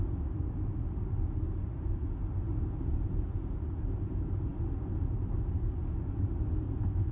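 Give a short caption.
Road and tyre noise inside the cabin of a Tesla Model X electric SUV cruising on a highway.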